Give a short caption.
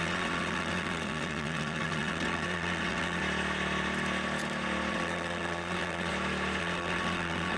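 Small gas engine of a Portable Winch capstan winch running steadily while it hauls a log up onto a trailer by rope.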